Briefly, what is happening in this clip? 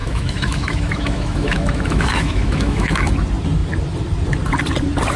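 Floodwater gurgling and sucking down a street drain in a swirling vortex, with hands splashing in the water as they pull debris from the opening.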